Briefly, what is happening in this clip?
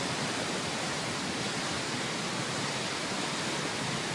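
Box Cañon Falls, a large waterfall plunging through a narrow rock gorge, making a steady, even rush of falling water.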